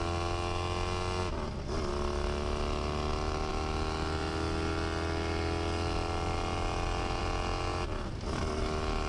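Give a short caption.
Classic racing sidecar outfit's engine pulling hard at speed, its note climbing steadily.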